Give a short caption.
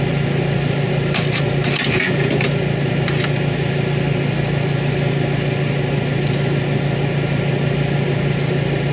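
Steady low hum throughout, with a few brief clicks and rustles of small objects being handled at a bench.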